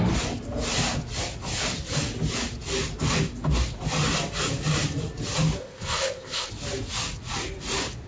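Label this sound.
paintbrush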